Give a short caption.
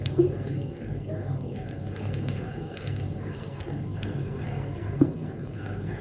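Cashews and raisins frying in ghee in a small steel saucepan, a faint, irregular crackling sizzle.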